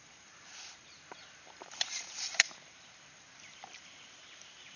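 Outdoor ambience with a steady high-pitched insect drone, broken by a few light clicks and taps. The sharpest tap comes about two and a half seconds in.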